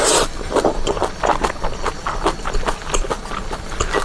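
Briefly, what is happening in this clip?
Close-miked mouth sounds of a person eating wide, chewy Chinese glass noodles in spicy sauce.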